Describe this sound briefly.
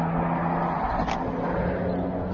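Steady low drone of a motor vehicle engine running, its pitch shifting slightly.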